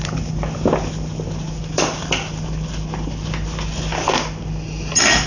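A fork clinking and scraping against a ceramic bowl, with the rustle of a paper bag as flour is poured into a milk-and-egg mixture and stirred in. It comes as scattered short clicks and rustles over a faint steady low hum.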